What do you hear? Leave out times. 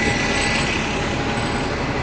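Steady city traffic noise: a continuous low rumble of road vehicles with a general hiss of the street.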